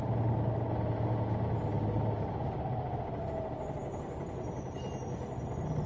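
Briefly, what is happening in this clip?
Caterpillar C-9 ACERT diesel engine and ZF Ecomat automatic transmission of a 2004 Neoplan AN459 articulated bus, heard on board from the back seats.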